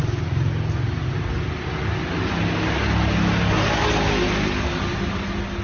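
A road vehicle's engine running close by in the street, its sound swelling to a peak about three and a half seconds in as it passes and fading toward the end.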